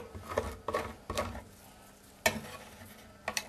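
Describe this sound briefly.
Steel spatulas tapping and scraping on the stainless-steel cold plate of a rolled ice cream machine, spreading and smoothing a thin layer of ice cream mixture in quick repeated strokes, with a few short pauses.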